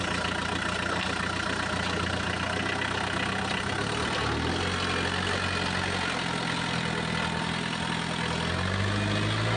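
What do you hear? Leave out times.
Homemade small tractor's engine running steadily while pulling a tined cultivator through tilled soil.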